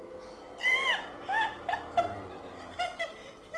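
High-pitched laughter: a shriek about half a second in, then a run of short squealing giggles.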